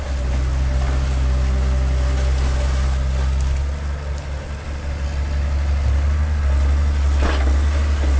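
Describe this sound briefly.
Hitachi excavator's diesel engine running steadily as the machine works, its note dropping briefly a few times.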